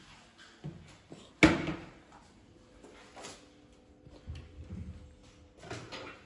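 Handling noises in a small room: one sharp knock about two seconds in, the loudest sound, then scattered softer knocks and brushing sounds.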